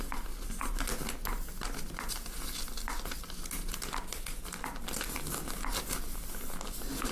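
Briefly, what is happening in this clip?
A thin paper till receipt crinkled, bent and folded between the fingertips close to the microphone: a dense, continuous run of small crisp crackles.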